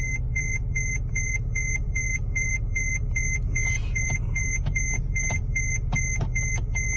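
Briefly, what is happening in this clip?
Car dashboard warning chime beeping rapidly and without a break, with red warning lights lit on the instrument cluster, over the low steady hum of the engine idling. The beeping is a fault warning from a car that is failing.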